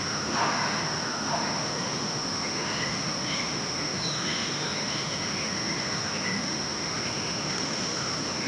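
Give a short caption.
Steady high-pitched insect drone with scattered short bird chirps.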